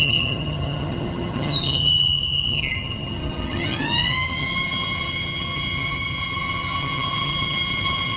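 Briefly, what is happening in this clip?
A commuter train being sent off.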